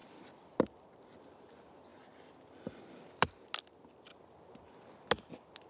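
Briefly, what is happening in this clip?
The stainless steel plates of a folding Firebox stove clinking and clicking as they are slotted together.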